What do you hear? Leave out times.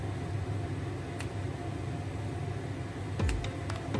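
Steady machine hum.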